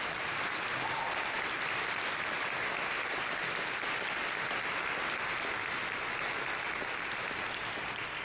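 A large audience applauding: dense clapping that swells up about half a second in, holds steady, and dies away near the end.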